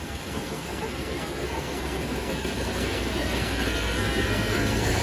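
Passenger train passing close by: a low steady hum over a rumble that grows gradually louder as the red locomotive at the rear of the train comes near.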